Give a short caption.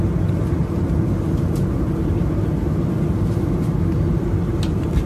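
Steady cabin noise of an airliner in cruise: a constant low rumble of engines and airflow, with a few faint clicks.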